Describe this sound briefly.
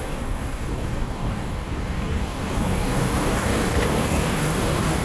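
Steady city road traffic at an intersection: cars and a city bus driving past.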